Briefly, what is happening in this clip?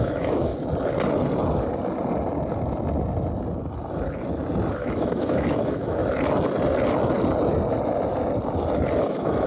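Skateboard wheels rolling over rough asphalt, heard from a chest-mounted camera: a continuous gritty roll that swells and eases with speed, with a few sharp clicks as the wheels cross cracks.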